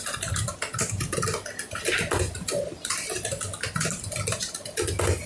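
Typing on a ThinkPad X1 Carbon Gen 7 laptop keyboard: a quick, irregular run of quiet key clicks.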